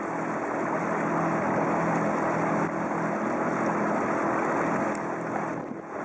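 Boat's outboard motor running steadily under way, with rushing water and wind, dipping briefly near the end.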